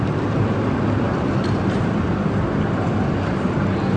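Steady road noise of a car being driven: tyre rumble and engine heard from inside the moving car.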